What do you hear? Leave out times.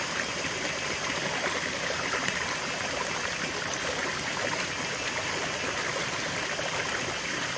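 Shallow rocky stream running, water spilling in a small cascade over rocks into a pool: a steady, even rush and babble of water.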